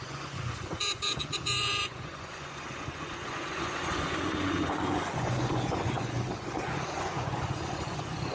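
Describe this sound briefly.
Road-vehicle engine accelerating.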